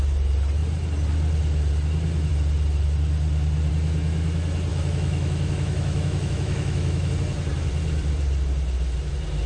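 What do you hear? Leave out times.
Off-road 4x4's engine running steadily at low revs with a deep note, easing off briefly a few times.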